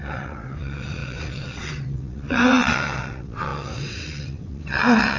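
A person's heavy breathing: two loud, breathy exhalations with a short voiced start, about two and a half seconds in and again near the end, with softer breaths between. These are the huffing breaths of someone taking the burn of extremely hot chili cheese puffs.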